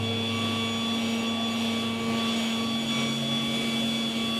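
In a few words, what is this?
leaf blower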